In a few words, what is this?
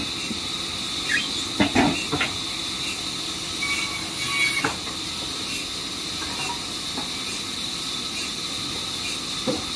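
sawmill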